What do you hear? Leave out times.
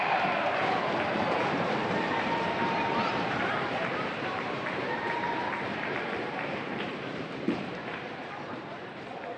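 Ice hockey game in an echoing arena: spectators and players shouting over the scrape of skates and scattered clacks of sticks and puck.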